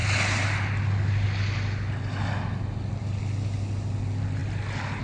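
Small waves of a calm sea washing onto a pebble beach, three soft washes about two and a half seconds apart, the first one the loudest. Under them runs a steady low hum.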